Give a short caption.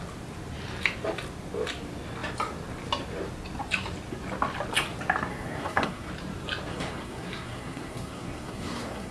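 Close-miked eating of boiled clams: irregular small clicks of clam shells and chopsticks as the meat is picked out, mixed with wet chewing and lip smacks.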